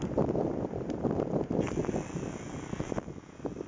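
Wind buffeting the camera microphone in uneven gusts. A steady high hiss joins about halfway through.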